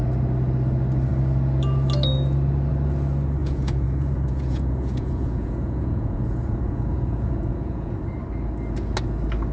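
Steady low rumble of a car on the move, heard from inside the cabin: engine hum and tyre noise, with a few faint clicks. The rumble eases a little shortly before the end.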